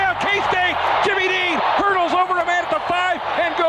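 Excited play-by-play commentary from a male announcer calling a long touchdown run, over crowd noise.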